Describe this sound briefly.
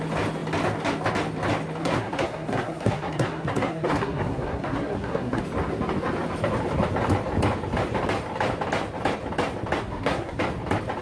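Mechanical power hammer forging a red-hot steel billet, striking with rapid, evenly repeated blows.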